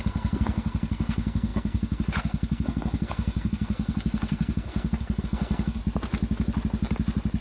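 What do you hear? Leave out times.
Motorcycle engine running close by at a steady, even beat that barely changes in speed, with a few sharp clicks over it.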